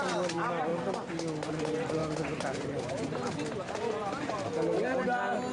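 Men's voices talking in the background, with a few short sharp taps scattered through.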